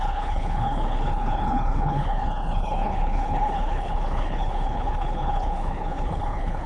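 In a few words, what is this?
traffic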